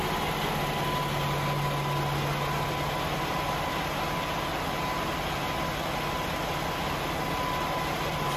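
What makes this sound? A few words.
truck engine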